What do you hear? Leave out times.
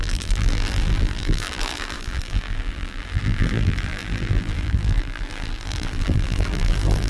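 Mountain bike being ridden over a dirt trail: tyre noise and a running clatter of knocks and rattles from the bike, with heavy wind buffeting the microphone.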